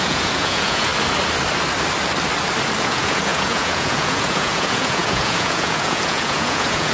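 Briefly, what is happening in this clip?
Steady rain, an even hiss with no breaks, used as the masking track of a subliminal.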